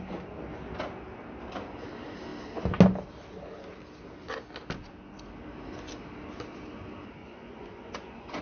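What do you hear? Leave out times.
Scattered clicks and knocks of a laptop being handled and moved on a wooden workbench.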